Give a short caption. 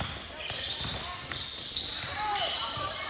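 Youth basketball game in a gym: a basketball bouncing on the court under voices of players and spectators calling and shouting.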